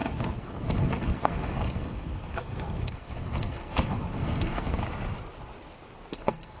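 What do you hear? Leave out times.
Mountain bike descending a rocky trail: tyres rolling and crunching over dirt and stones, with scattered sharp clacks from the bike as it hits rocks, over a low rumble of wind on the microphone that rises and falls with speed.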